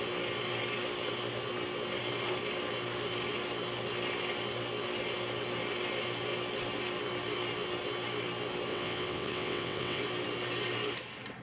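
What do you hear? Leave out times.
KitchenAid stand mixer's motor switches on and runs at a steady hum while its flat beater mixes thick banana bread batter in a stainless steel bowl.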